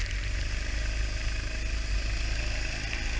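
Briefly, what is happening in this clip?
Go-kart engine running at speed, heard from the kart itself, under a heavy low rumble.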